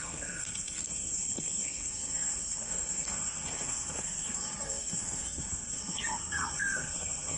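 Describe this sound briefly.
Outdoor ambience.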